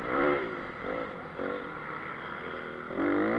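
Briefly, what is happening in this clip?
Honda CRF 250 four-stroke single-cylinder motocross engine heard from on board, revving up and down over and over as it is ridden hard through gears and corners.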